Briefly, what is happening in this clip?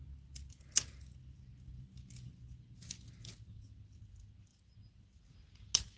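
Dry twigs being cut and snapped off a branch with a hand blade: a few sharp snaps and clicks.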